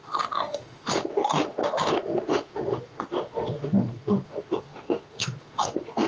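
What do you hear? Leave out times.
Plastic snack packet torn open and crinkled, a dense continuous crackle.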